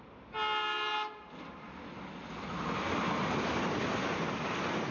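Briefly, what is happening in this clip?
Irish Rail 22000 class diesel multiple unit approaching with a steady engine drone.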